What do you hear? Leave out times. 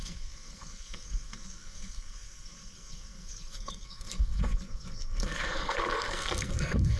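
Kayak paddle strokes through shallow, grass-choked water: irregular swishes and splashes of the blades, with scattered sharp knocks.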